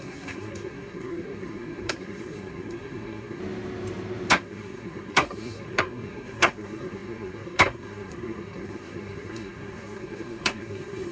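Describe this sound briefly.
Meat cleaver chopping roast lechon, its crackling skin and bones, on a round wooden chopping block: a string of sharp, irregularly spaced chops, some in quick clusters, over a steady low hum.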